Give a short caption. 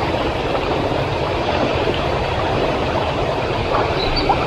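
Steady rush of a shallow river flowing over a stony bed.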